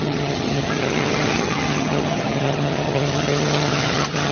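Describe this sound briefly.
Steady din of a large exhibition hall: an even mechanical-sounding noise with faint distant voices mixed in.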